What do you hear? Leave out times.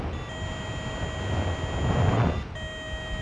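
Paragliding variometer sounding.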